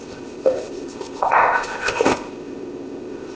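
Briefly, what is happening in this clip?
Chef's knife slicing a tomato on a wooden cutting board: scattered knocks as the blade reaches the board.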